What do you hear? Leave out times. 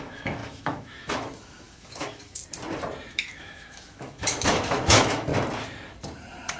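Hand tools working on the steel case of an old golf cart battery charger.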